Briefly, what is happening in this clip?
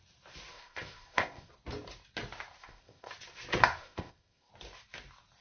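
Hands kneading a wet sourdough dough with cooked potato in a plastic bowl: irregular squelches, slaps and handling knocks.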